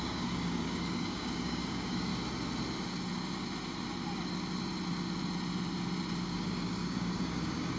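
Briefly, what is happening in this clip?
Massey Ferguson 241 tractor's three-cylinder diesel engine running steadily while pulling a heavy load.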